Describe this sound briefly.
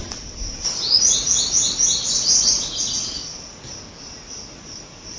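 Birds calling over a steady high insect drone.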